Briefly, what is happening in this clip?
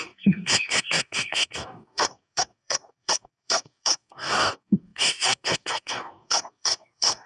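Puppies squeaking and yipping.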